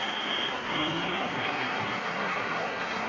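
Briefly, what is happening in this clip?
Audience applauding, slowly dying away.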